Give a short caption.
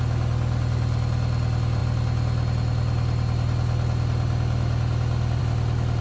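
Hotpoint Ultima WT741 washing machine spinning a load of towels in its final spin: a loud, steady low hum from the drum and motor. The tub is running without its shock absorbers, which have come off.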